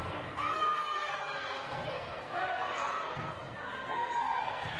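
Young girls shouting and cheering in a gymnasium, several high voices overlapping in drawn-out calls.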